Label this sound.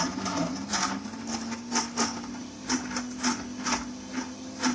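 mixer grinder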